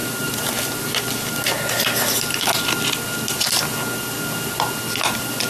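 AA batteries being pushed into a weather radio's plastic battery compartment: a dozen or so light, irregular clicks and taps as the battery casings knock against the contacts and the plastic.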